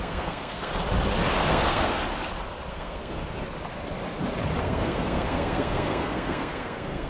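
Small waves lapping and washing onto a sandy shore, with wind rumbling on the microphone; a louder wash of water comes about one and a half seconds in.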